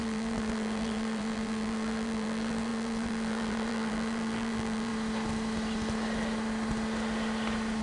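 A steady hum: one low tone with a fainter one an octave above, over faint hiss, with a brief faint rustle near the end.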